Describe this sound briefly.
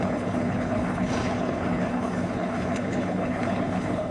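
Hafco TM-26120G centre lathe turning a metal tube with a carbide insert: the steady hum of the lathe under the scraping hiss of the cut as chips curl off, the cutting noise coming and going in passes.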